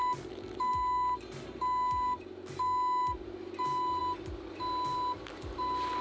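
Backup alarm of a Hamm HD 12 tandem road roller, beeping at one steady pitch about once a second, each beep about half a second long, over the machine's steadily running diesel engine.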